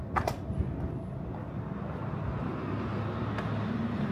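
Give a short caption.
A motor vehicle approaching and passing close by.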